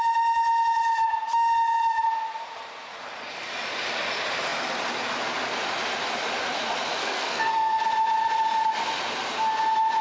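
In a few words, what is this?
train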